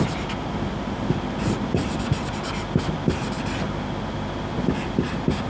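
Marker pen writing on a whiteboard: faint strokes and about ten short, sharp ticks as the tip meets and leaves the board, scattered irregularly.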